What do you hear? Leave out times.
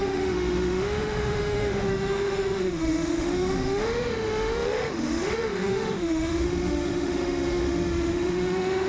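Electric motors and propellers of a small FPV racing quadcopter whining steadily.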